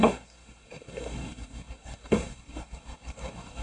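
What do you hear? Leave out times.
Scattered light clicks and knocks at irregular intervals.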